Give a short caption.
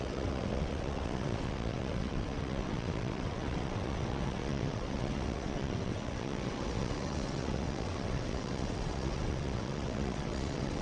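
Steady rush of churning white water pouring out below a canal spillway, with wind buffeting the microphone.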